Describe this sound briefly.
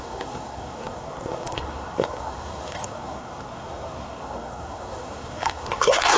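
Shallow lake water splashing and sloshing as a carp is released from the angler's hands.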